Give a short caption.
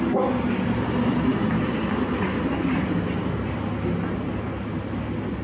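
Steady low rumble of background noise that slowly fades.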